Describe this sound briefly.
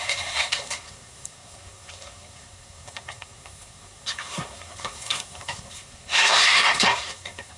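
Sticks of firewood handled and knocked together in a metal basin as a wood fire is built up.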